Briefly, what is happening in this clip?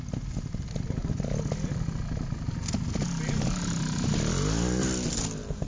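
Trials motorcycle engine running at low revs and being blipped up and down as the rider works it over logs.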